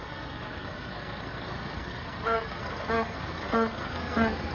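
Vintage motor horn honking in short, evenly spaced toots, about one and a half a second. The toots start halfway through, four of them over a steady background noise.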